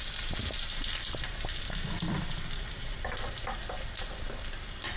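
Coconut oil sizzling in a small pan as a tempering of mustard seeds, sliced shallots, dried red chillies and fresh curry leaves fries, a steady sizzle with scattered pops and crackles.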